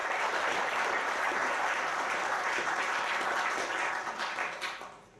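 Audience applauding, steady clapping that dies away about four and a half seconds in.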